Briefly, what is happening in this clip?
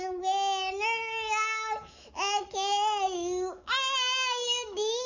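A toddler girl singing unaccompanied in a high, clear voice.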